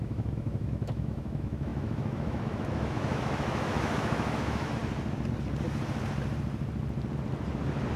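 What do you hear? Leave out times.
Sea surf breaking on a beach.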